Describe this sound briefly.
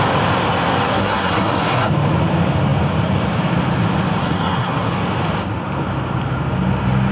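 Street traffic noise: a steady hum of passing vehicles, whose character shifts abruptly a few times.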